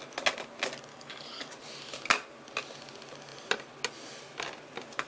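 Irregular light clicks and taps of small hardware and circuit boards being handled during assembly, with a soft rustle about halfway through.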